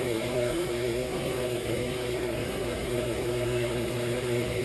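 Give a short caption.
Shopsmith 10ER driven by a Leeson 3/4 HP DC motor on its speed controller, running with a steady hum that holds constant in pitch. It runs nice and smooth, with no knock or wobble, after its pulleys have been trued.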